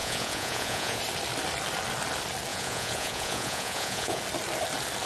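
Small whole brinjals sizzling in hot oil in a kadai as a steel spoon stirs them; they are well sautéed and the oil is separating back out. One sharp click about four seconds in.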